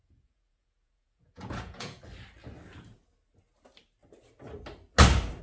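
The driver's door of a 1964 Oldsmobile Dynamic 88 two-door hardtop slams shut once, sharply, about four and a half seconds in. Softer clunks and rustling come before it.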